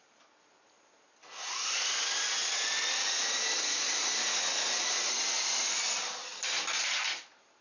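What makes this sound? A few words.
RC helicopter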